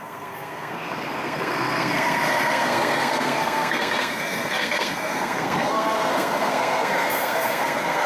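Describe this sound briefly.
Freight train of covered sliding-wall wagons rolling past.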